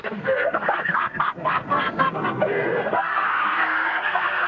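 Young men snickering and laughing.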